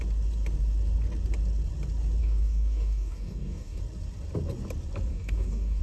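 Toyota off-road truck driving slowly along a dirt trail: a steady low rumble from the engine and running gear, with small knocks and rattles scattered through it.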